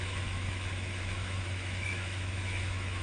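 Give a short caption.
Stingray runabout's engine running steadily at towing speed, a constant low drone, with water rushing from the hull and wake and a rattle of fittings heard on board.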